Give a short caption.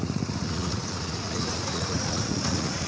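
Busy road traffic and a crowd's voices, with short vehicle horn toots now and then.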